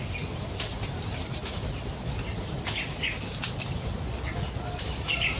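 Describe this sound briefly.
Insects trilling steadily: two unbroken shrill high tones, with short scattered chirps and a few sharp snaps and rustles.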